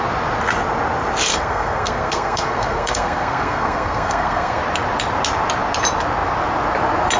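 Tongs and mold halves clicking and knocking against each other and a steel stand as a gravity mold is opened after a silver pour. About fifteen light taps come in two clusters over a steady rushing background.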